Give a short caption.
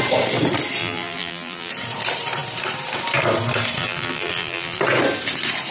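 Hands mixing sliced okra with besan and cornflour in a steel bowl: soft rustling of the coated slices, with scattered light clicks and knocks against the bowl.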